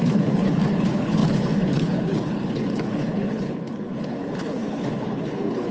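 Ice-level hockey arena sound during a fight: a steady din with faint shouting voices and scattered sharp knocks.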